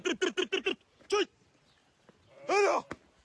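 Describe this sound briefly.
Sheep bleating close by.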